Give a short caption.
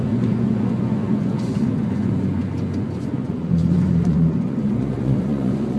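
BMW M3 E46's straight-six engine running at low revs in town, heard from inside the cabin with tyre and road noise.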